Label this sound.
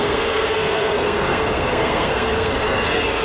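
freight train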